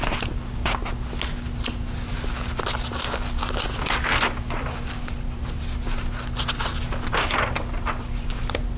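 Thin Bible pages being turned and leafed through by hand: a run of short, crisp paper rustles and flicks, sharpest in the first half.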